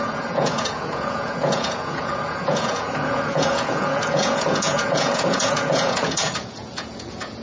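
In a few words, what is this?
shake table motor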